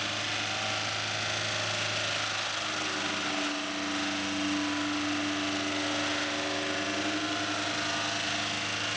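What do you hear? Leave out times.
John Deere 7530 tractor's six-cylinder diesel engine running under load, powering an 8-foot PTO-driven mulcher whose rotor grinds brush into mulch. A loud, steady machine noise.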